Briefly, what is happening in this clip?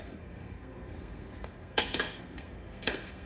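Metal dough whisk scraping and clinking against a stainless steel mixing bowl as bread cubes are folded into a wet pineapple mixture, in three strokes.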